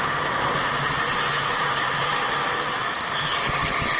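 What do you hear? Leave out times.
Go-kart engine noise: a continuous running drone whose pitch shifts a little as the engines rev, with a few short sharp knocks.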